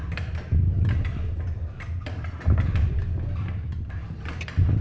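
Spoons clicking and scraping against metal bowls as several people eat hastily, over a low rumbling drone that swells three times, about every two seconds.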